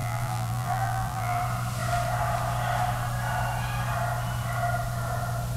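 Dogs fighting outdoors, heard faintly from inside as wavering cries over a low steady hum.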